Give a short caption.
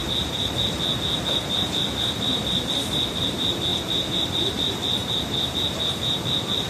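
Crickets chirping steadily in a high, evenly pulsed trill.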